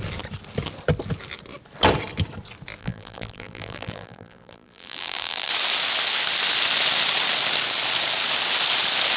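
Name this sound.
rubber tyre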